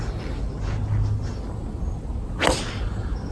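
A single sharp click of an 8-iron striking a golf ball off the tee, a little under two and a half seconds in, over faint outdoor quiet.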